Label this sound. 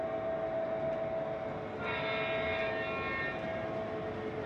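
model train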